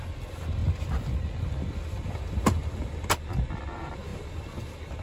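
Britax Boulevard ClickTight car seat's ClickTight mechanism clicking shut under the press of a knee: two sharp clicks a little over half a second apart, near the middle, the sound that signals the seat is installed tight. A low rumble runs underneath.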